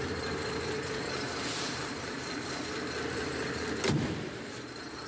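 1934 Rolls-Royce 20/25's straight-six engine idling steadily, with a single thump about three and a half seconds in.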